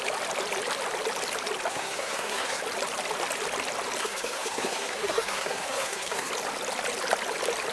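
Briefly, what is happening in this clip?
A small stream running over stones: a steady, even rush and babble of water, with little low rumble.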